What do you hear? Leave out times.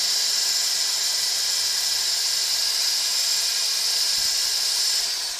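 Electric drill drilling a hole.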